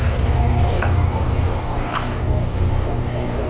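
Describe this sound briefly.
Aquarium water trickling and moving over a steady low hum from the tank's running equipment, with a few sharp clicks.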